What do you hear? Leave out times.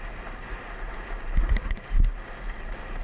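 Mountain bike riding downhill on a dirt and gravel trail, heard through an action camera: steady wind rush on the microphone with tyres rolling on the loose surface.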